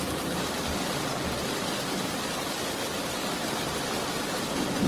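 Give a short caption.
Steady heavy rain with rumbles of thunder swelling up a few times.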